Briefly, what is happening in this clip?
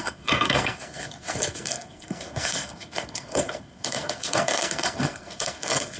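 Packing tape being picked at and peeled off a cardboard box, with scissors cutting at it: a long run of short, irregular rips and crackles.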